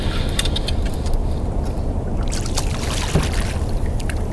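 Water lapping and splashing against the hull of a small open boat, over a low steady rumble, with scattered light clicks and knocks.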